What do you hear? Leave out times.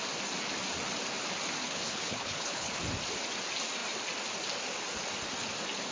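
Heavy storm rain pouring down in a steady hiss, with a few brief low thumps through it.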